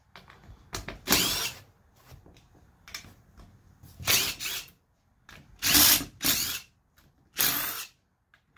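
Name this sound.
impact driver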